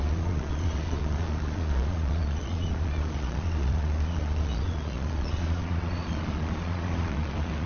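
Sightseeing boat's engine running with a steady low hum under a loud rush of wind and sea water.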